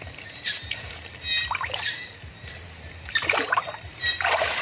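Soft water splashes and trickles as a fishing net is worked chest-deep in a river: a brief splash about two seconds in, then several more in the last two seconds. Faint repeated chirps sound in the background.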